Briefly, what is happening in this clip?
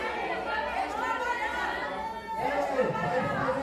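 Several people talking at once in a large hall, with no single clear speaker.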